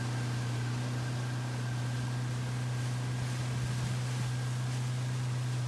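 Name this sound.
boat engine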